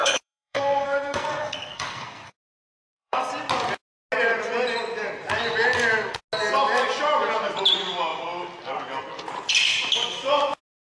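Basketballs bouncing on a gym court under men's voices. The sound drops abruptly to dead silence several times, where words are muted out.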